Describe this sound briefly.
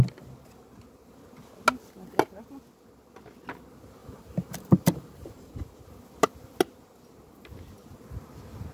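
Honeybees buzzing steadily around an open wooden hive, with about a dozen sharp wooden knocks and clicks as the frames are shifted in the hive box.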